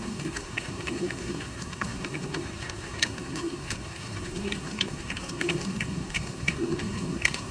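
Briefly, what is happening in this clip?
Badgers eating, with faint crunching clicks as they chew.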